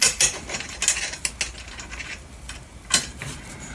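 Metal-on-metal clicks and light scraping of a corner bracket and its nut being worked along the slot of an aluminium extrusion: a few separate sharp clicks, the loudest near the start.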